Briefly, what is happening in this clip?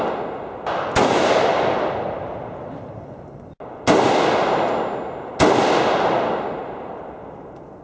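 Four gunshots.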